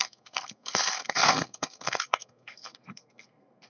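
Foil wrapper of a baseball card pack being torn open and crinkled: a run of crackling, crunching bursts, loudest about a second in, thinning to a few light clicks after about three seconds.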